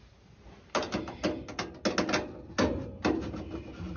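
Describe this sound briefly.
Hands working on a gas furnace's draft inducer motor assembly: irregular clicks, knocks and scraping of metal parts, in three spells separated by short pauses.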